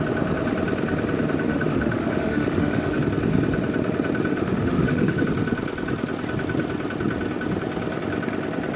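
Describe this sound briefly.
Kubota walking tractor's single-cylinder diesel engine running steadily while the tractor pulls a trailer loaded with sacks of rice through a harvested paddy.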